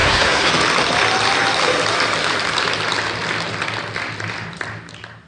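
Applause: many hands clapping, fading out steadily until it stops.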